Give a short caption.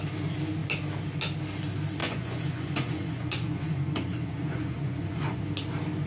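A cooking spoon clinking and scraping against a pan in irregular clicks while the food is mixed.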